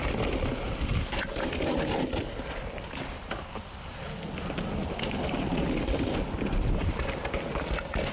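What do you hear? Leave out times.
2020 Norco Sight full-suspension mountain bike riding fast down a rough dirt trail: tyre noise over dirt and roots, with a constant clatter of knocks and rattles from the bike. Wind buffets the camera microphone as a heavy rumble.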